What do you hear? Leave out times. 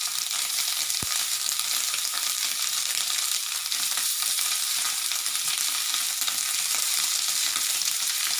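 Tempeh slices frying in hot oil in a non-stick pan.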